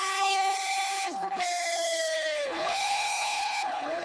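Political slogan-shouting: a man's voice over a loudspeaker holds about three long, drawn-out calls, with a rally crowd shouting along.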